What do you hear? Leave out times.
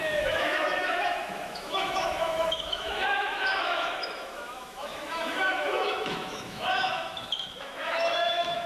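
Volleyball rally in a gym: the ball is struck and hits the hardwood floor, with voices over it that are not clear words.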